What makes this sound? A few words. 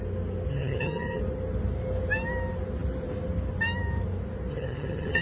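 meow-like call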